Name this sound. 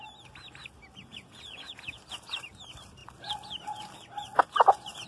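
chickens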